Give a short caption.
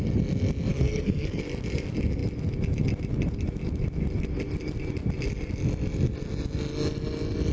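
Wind buffeting a helmet-mounted camera on a moving motorcycle, a steady heavy rumble, with the bike's engine note faintly rising and falling beneath it.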